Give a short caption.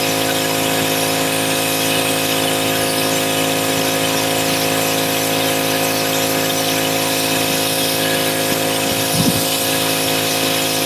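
Pressure washer running steadily, a constant machine hum under the high hiss of the water jet spraying the driveway.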